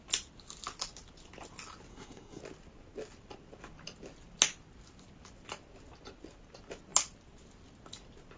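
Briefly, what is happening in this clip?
Close-up eating of a chicken leg: biting, tearing and chewing the meat.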